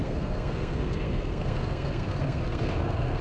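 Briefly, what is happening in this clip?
Wind buffeting an action camera's microphone on a moving mountain bike, a steady low rumble, mixed with tyre noise over a gravel and leaf-covered dirt track.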